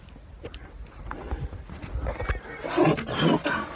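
Scattered light clicks and knocks from a phone being handled and moved about, then a short, louder burst of a person's voice about two to three seconds in.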